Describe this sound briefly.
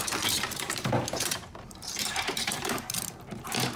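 The plastic bulbs of a Christmas light string clicking and clattering against each other and the scanner glass as they are handled and pressed down, in several bursts of rapid clicks.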